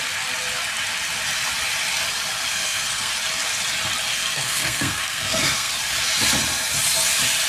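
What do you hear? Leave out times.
Oil sizzling in a wok as tempeh, chilli sambal and lemon basil are stir-fried, with the metal spatula scraping and knocking against the pan.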